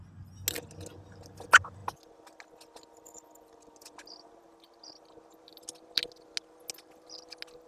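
Handling noise from a homemade diving mask: a black truck inner-tube rubber strip and a PVC ring with its glass lens being fitted and moved by hand, giving scattered clicks and rubbing, the sharpest about a second in and twice more late on. Short high chirps recur every second or so, and a faint steady hum starts about a second in.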